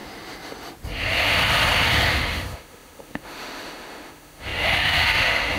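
A man breathing deeply while holding a pose: two long, even breaths of about two seconds each, the second starting about four and a half seconds in.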